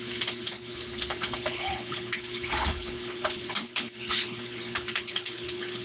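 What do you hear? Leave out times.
Breaded pork belly slices deep-frying in hot oil in a wok: a steady sizzle full of quick crackles and pops.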